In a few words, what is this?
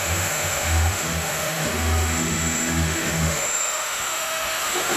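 angle grinder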